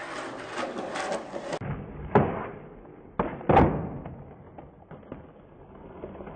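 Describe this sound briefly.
Skateboard rolling over paving slabs, broken by repeated sharp clacks of the board hitting the ground as tricks are popped and landed.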